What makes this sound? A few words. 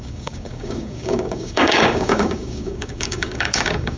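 ratchet wrench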